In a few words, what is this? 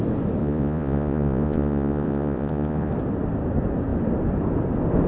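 wind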